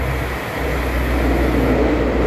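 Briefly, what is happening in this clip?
Light-rail (Stadtbahn) car running on the track, heard from inside the passenger car.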